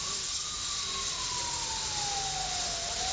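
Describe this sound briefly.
Steady steam hiss from a standing Ol49 class steam locomotive.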